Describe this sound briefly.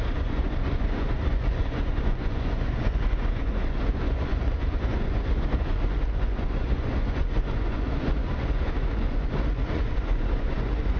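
A train passing, a steady, loud rumble and rush of noise that holds level throughout.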